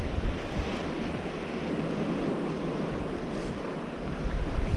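Small surf washing up on a beach, with wind buffeting the microphone in gusts and a heavier gust near the end.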